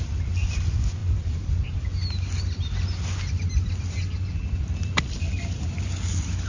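A freshly landed fish flapping and slapping against wet mud as it is held down by hand, over a steady low hum, with a sharp click a little before the end and a couple of faint bird chirps.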